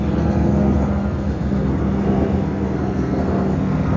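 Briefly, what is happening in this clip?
A steady low mechanical hum with a noisy rumble beneath it.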